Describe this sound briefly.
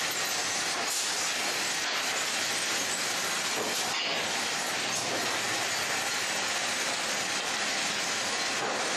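Steady din of sawmill machinery: chain and roller conveyors running and carrying boards, with metallic clatter.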